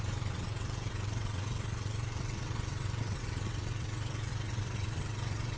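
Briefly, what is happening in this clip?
Motorized outrigger boat's engine running steadily under way, a loud, even low hum that does not change speed.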